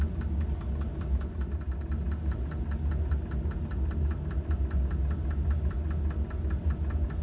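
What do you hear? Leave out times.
IKA KMO 3 basic magnetic stirrer running at 300 rpm: a steady low hum with a fast, even mechanical pulse above it.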